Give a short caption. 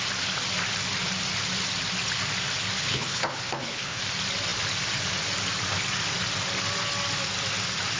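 Battered chicken pieces deep-frying in a large stainless-steel fryer of hot oil: a steady, loud sizzle and bubbling like heavy rain.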